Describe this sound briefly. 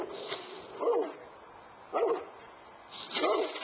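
Newfoundland dog barking repeatedly, in quick runs of two to four barks with short pauses between them.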